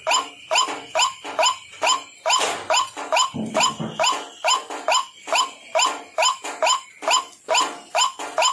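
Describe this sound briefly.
White-breasted waterhen (ruak-ruak) lure call.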